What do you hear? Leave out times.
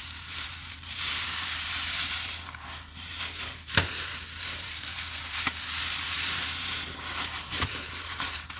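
Gloved hands squeezing and working sponges loaded with cleaning paste and scouring powder: soft wet crackling and squishing of foam that comes and goes in waves.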